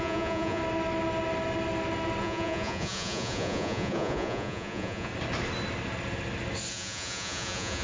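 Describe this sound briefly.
MF67 Paris Métro train at a station.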